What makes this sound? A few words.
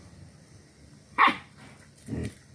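dog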